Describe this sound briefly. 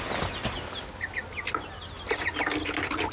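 Chickens clucking in short repeated calls, mixed with knocks and clatter of a bucket and kettle. For a stretch, water is poured into a drinking bowl.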